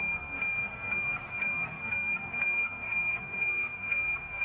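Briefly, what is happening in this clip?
NOAA 19 weather satellite's analogue APT image signal, received on 137.1 MHz with an RTL-SDR and played as audio.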